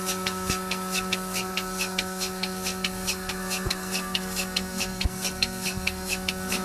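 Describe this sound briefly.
Portable milking machine running during milking.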